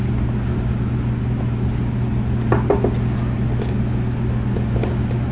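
A few light clicks and taps from the small plastic parts and spring of a Mercedes turn signal combination switch, as the stalk head is handled and twisted back into place, over a steady low hum. Most of the clicks come about two and a half to four and a half seconds in.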